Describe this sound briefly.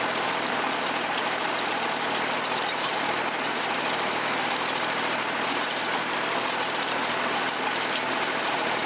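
Massey Ferguson 10 square baler running, driven through its PTO shaft by a tractor. The sound is a steady, loud mix of engine and machinery noise.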